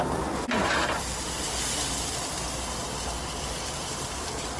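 Mushrooms sizzling in oil in a frying pan on a portable gas stove, a steady hiss, while they are tossed in the pan.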